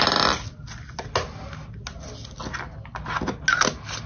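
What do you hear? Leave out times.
Small plastic diamond-painting drill bottles and resealable plastic baggies being handled.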